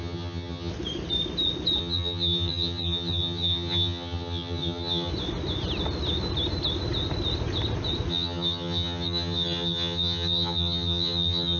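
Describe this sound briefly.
Ducklings peeping in runs of quick, high chirps that come and go, over a faint low hum.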